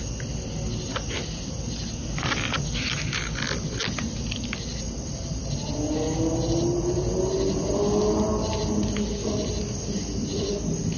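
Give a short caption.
Night insects trilling steadily in one high, unbroken tone.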